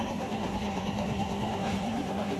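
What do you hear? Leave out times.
A small engine idling steadily, a constant hum with a fast, even pulse.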